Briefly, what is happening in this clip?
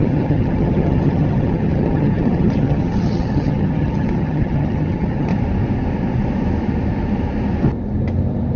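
Car driving slowly, heard from inside the cabin: a steady low engine and tyre rumble, with a faint engine hum that rises and falls a little as the speed changes.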